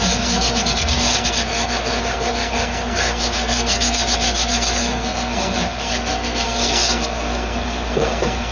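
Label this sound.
rubbing chalk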